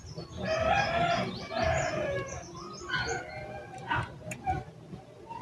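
A rooster crowing in the background, one long call in several parts. A few sharp clicks follow near the end.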